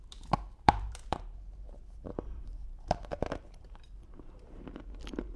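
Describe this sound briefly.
Close-miked biting and chewing of dry white Turkestan edible clay chunks. It is a steady, irregular run of sharp crunches, with a few louder bites standing out.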